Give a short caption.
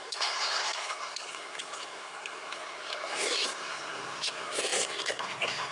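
Close-up eating sounds of a person having rice soup: wet chewing and lip-smacking clicks, with repeated short slurps of broth and a wooden spoon scooping in the pan.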